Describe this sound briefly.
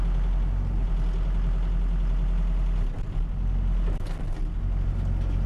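Case 580 Super K backhoe's diesel engine running, heard from inside the cab, pulling harder in short spells as the backhoe hydraulics are worked.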